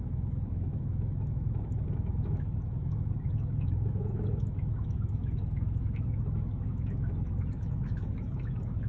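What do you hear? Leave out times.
Small boat under motor through floodwater: a steady motor hum under the wash of water rushing along the hull.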